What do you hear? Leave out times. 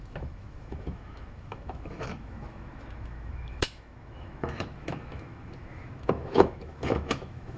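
Sharp metal clicks and knocks from water pump pliers and an open-end spanner working a car windscreen wiper arm loose from its spindle. About half a dozen loud clicks come among lighter ticks and scrapes.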